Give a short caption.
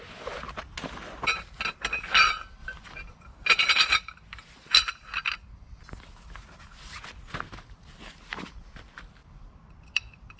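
Metal poles of a folding camp cot clinking and knocking together, some strikes ringing briefly, as they are pulled from their bag and assembled, with rustling and scraping of the cot's fabric and stuff sack.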